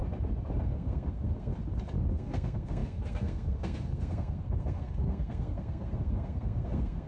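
Jan Shatabdi Express passenger train running at full speed, heard from an open coach door: a steady heavy rumble of wheels on rail, with irregular sharp clacks as the wheels pass rail joints and points.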